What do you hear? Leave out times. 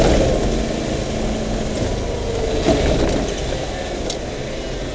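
Steady vehicle rumble heard from inside an off-road vehicle's cab.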